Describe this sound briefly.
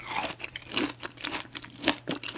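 Close-miked eating of fresh fruit, mandarin orange segments and berries, chewed and bitten in a steady run of short, sharp mouth sounds.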